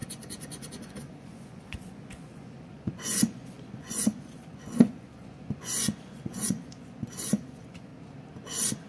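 A plastic scratcher tool scraping the coating off a scratch-off lottery ticket. It starts with a quick, fluttering run of light rubs, then comes about nine short separate scrapes, each under a second apart.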